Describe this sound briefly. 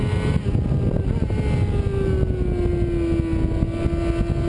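Sport motorcycle engine at track speed, its pitch falling and climbing slowly through the corners, with a couple of sudden pitch steps from gear changes. Heavy wind rush on the onboard microphone runs underneath.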